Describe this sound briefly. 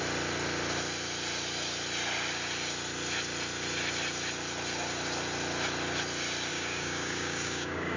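Pressure washer blasting a deer skull: a steady hiss of spray over the running machine's hum.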